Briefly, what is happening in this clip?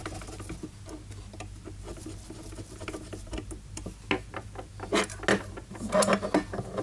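Fiberglass heat wrap being wound by hand around a KTM 690 Duke exhaust downpipe: scratchy rustling and small taps of the pipe on the bench.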